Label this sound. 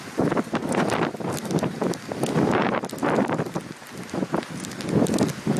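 wind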